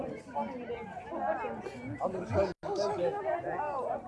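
Overlapping chatter of several people talking at once, with a brief dropout in the recording about three seconds in.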